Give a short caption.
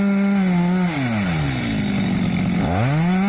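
Two-stroke chainsaw cutting xà cừ (African mahogany) wood under load.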